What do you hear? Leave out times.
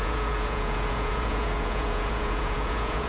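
Universal U650 tractor's four-cylinder diesel engine running steadily under load while pulling a four-furrow plough, heard from inside the cab, with a constant whine over it.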